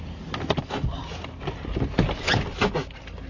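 Irregular knocks, bumps and rustling of a bag being shoved into a campervan's overhead storage, over a steady low hum.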